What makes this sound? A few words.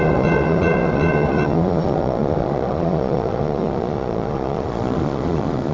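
crossing bell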